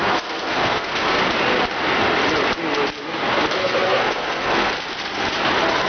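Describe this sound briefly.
A large handful of pennies rolling and spiralling together around the shiny metal bowl of a hyperbolic coin funnel, a dense, continuous metallic rattle of many small coin contacts.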